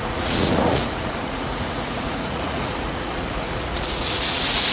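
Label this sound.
microlight aircraft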